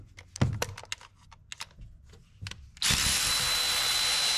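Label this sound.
power ratchet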